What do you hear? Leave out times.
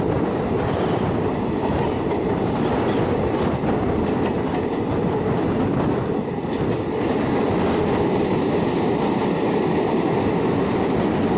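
Express passenger train running fast, its wheels clattering on the rails, heard from the side of a coach.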